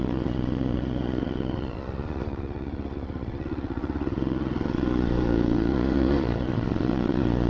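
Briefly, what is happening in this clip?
Yezdi Roadster's 334 cc single-cylinder engine running as the bike is ridden at low speed, its note rising and falling with the throttle.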